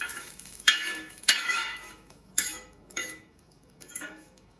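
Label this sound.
skimmer scraping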